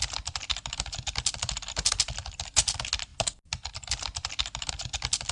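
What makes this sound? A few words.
phone ringtone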